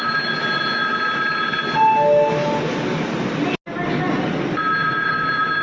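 A steady high two-note warning tone held for about two and a half seconds, then a brief, louder, lower tone, over the low rumble of the train and platform, as the express pulls out. After a break about three and a half seconds in, the high two-note tone sounds again.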